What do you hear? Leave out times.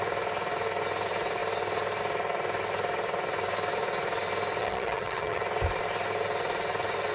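Film projector running: a faint, steady mechanical whir.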